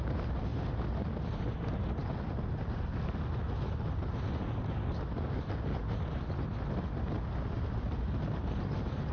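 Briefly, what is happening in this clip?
Steady rushing wind buffeting on a bonnet-mounted action camera's microphone, mixed with the car's road noise, from a car driving at road speed.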